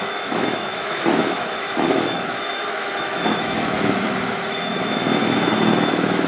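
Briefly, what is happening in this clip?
Handheld electric mixer running steadily, its twin beaters whipping cream in a plastic bowl.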